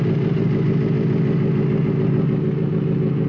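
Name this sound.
motorcycle engine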